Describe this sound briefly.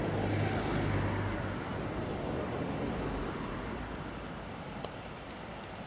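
Rushing whitewater rapids, a steady noisy roar.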